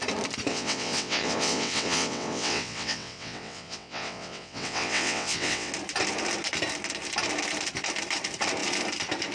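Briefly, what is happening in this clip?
Hand-pumped piston bellows blowing air into a charcoal forge, with a rough steady rhythm of airy pushes, and the burning charcoal crackling throughout.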